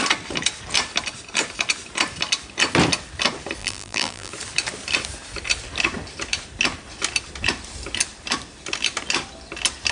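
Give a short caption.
Hydraulic bottle jack being pumped by hand under a timber house post.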